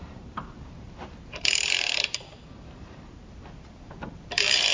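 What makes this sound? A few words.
ratchet wrench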